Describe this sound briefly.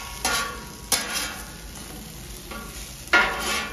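Metal griddle spatula scraping across the steel plate of a Camp Chef flat-top griddle, pushing cubed potatoes together into a pile: about a dozen uneven scrapes, each with a short metallic ring, over a light sizzle of frying potatoes.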